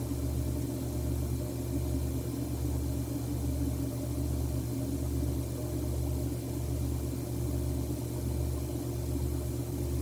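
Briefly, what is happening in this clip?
A steady low mechanical hum with a slow, even pulse, like a distant engine or machine running.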